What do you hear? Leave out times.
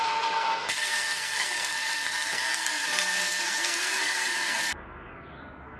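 Metalworking on a stove built from steel car rims, heard in abruptly cut clips. It opens with the crackling hiss of arc welding.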